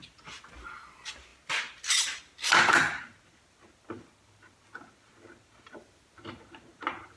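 Clatter of a metal clamp being set down and handled on a wooden table saw sled, with a sharp knock about two and a half seconds in, then faint clicks and scrapes as the clamp is fitted and tightened on a wooden stop block.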